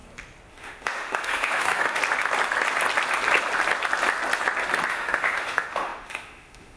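Audience applauding. The clapping starts about half a second in, holds steady, then dies away about five and a half seconds in.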